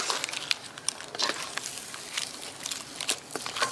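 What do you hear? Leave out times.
Crab masala being stirred in a wok: a metal spatula scrapes and clicks against the pan over a sizzle.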